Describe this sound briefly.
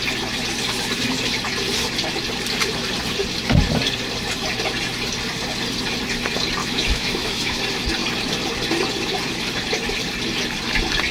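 A steady hiss like running water, with three sharp knocks spread through it.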